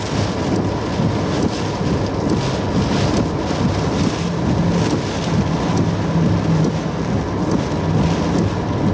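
Hurricane wind and heavy rain beating on a car, heard from inside the cabin: a loud, steady rush of rain and gusts.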